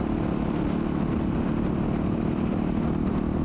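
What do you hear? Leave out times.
Yamaha WR450F's single-cylinder four-stroke engine running while the bike is ridden, heard close up from the rider's position.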